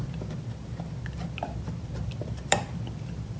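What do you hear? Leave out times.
Great Dane puppy nibbling a raw carrot: faint scattered crunches and small clicks of teeth on carrot.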